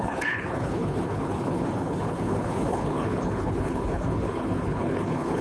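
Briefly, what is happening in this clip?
Steady loud background noise with a low hum, and a few light knocks and clatters of wooden track boards being set down on wooden blocks.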